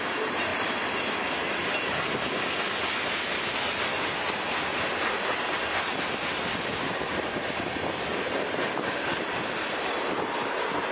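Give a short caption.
Freight train cars rolling past at close range, a steady loud rolling noise of steel wheels on the rails that keeps up without a break.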